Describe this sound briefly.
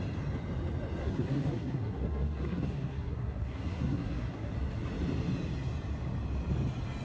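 Double-stack container cars of a CN intermodal freight train rolling past: a steady heavy rumble and clatter of steel wheels on the rails.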